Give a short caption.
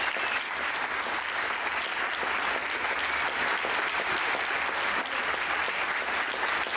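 Audience applauding steadily after a tango ends.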